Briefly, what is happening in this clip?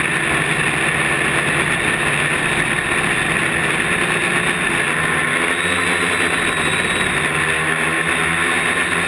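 Quadcopter's electric motors and propellers whining steadily, heard close up from the camera mounted on the craft. The pitch shifts slightly now and then as the craft manoeuvres.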